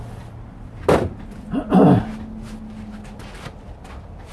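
Gloved hands handling copper scraps on a stainless steel workbench: a sharp knock about a second in, then a louder scraping clatter with a falling pitch around two seconds in.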